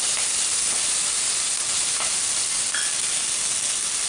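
Chopped onions and green chillies frying in hot oil in a pressure cooker: a steady sizzling hiss with a few faint ticks.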